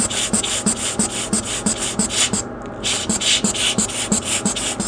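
Hand-squeezed air blower bulb puffing in quick succession, about three short puffs a second, blowing isopropyl alcohol and dissolved flux off a phone circuit board.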